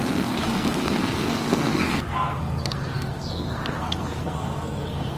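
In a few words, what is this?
frying pan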